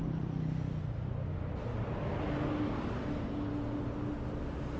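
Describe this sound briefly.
Riding a motor scooter in town traffic: wind on the microphone and road noise.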